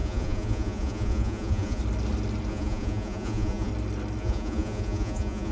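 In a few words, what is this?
aquarium pump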